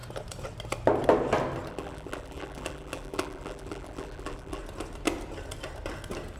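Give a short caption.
Wire whisk beating a thick flour batter in a stainless steel bowl.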